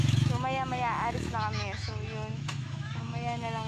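A vehicle engine running close by, loud for the first half second and then dropping back to a lower steady rumble, under people talking.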